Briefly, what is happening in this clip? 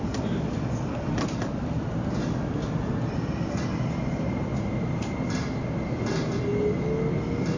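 Inside an MTR SP1900 (IKK) electric train on the move: a steady rumble of wheels on rail with scattered clicks.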